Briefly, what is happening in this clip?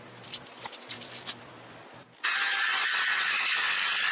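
Corded electric drill boring down into a flat stone footing pad.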